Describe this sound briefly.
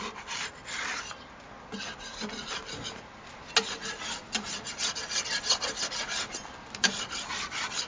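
Metal spatula scraping in quick repeated strokes across a jianbing griddle, loosening the thin crepe from the hot plate so it can be turned.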